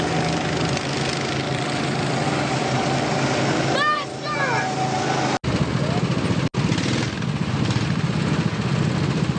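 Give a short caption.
Small petrol go-kart engines running steadily as the karts drive around the track.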